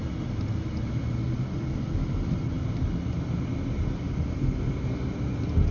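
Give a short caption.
Steady road and engine rumble of a moving car, heard from inside the cabin.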